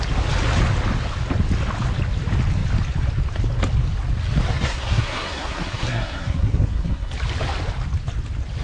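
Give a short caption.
Two-stroke engine of a 1984 surf jet running.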